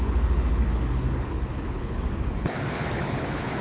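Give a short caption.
Outdoor ambience of wind buffeting the microphone over a low rumble.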